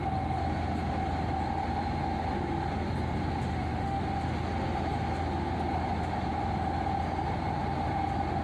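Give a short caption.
LA Metro C Line light-rail train running at steady speed, heard from inside the passenger car.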